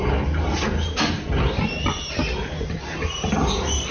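Piglets squealing in short high cries, mixed with low pig grunts; the loudest grunt comes about three and a half seconds in.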